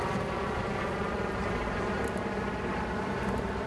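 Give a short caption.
Steady engine drone with a deep low hum, running evenly throughout.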